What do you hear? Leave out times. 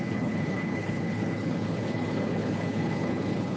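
Helicopter cabin noise in flight: a loud, steady engine and rotor drone with a constant high whine running through it.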